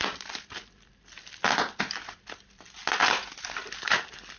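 Black plastic parcel wrapping crinkling and tearing as a utility knife slices it open, in several short bursts.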